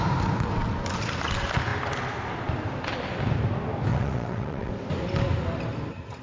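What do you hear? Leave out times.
Indoor volleyball play in a large hall: a volleyball struck and bouncing on the court in repeated sharp knocks, with players' voices throughout.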